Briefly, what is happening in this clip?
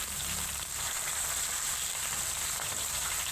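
Small masala-coated fish sizzling steadily in hot oil in a wide, shallow pan, with scattered short clicks and scrapes from a metal spatula turning them.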